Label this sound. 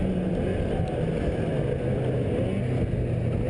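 snowmobile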